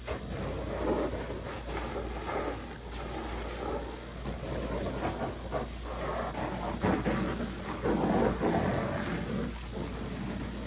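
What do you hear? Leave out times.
Garden hose spray nozzle jetting water against an inflatable vinyl pool, the spray noise swelling and fading as the jet moves over the plastic.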